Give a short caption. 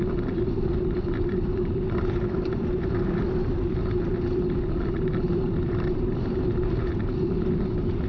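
Steady rumble of wind and riding noise on the microphone of a camera travelling on a bicycle, with a constant hum underneath that doesn't change pitch.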